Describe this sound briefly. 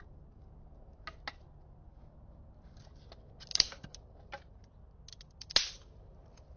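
Dry wood cracking and snapping: about ten sharp, irregular cracks.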